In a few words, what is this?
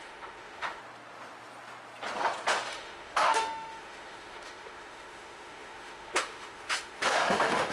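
torch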